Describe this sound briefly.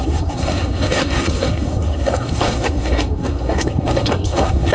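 Eating sounds: scattered light clicks and taps of a fork against a plastic takeout bowl and a foil tray being handled, over a low steady rumble.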